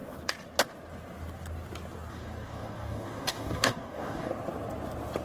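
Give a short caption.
Skateboard wheels rolling on smooth concrete, with several sharp clacks of the board popping and landing during tricks.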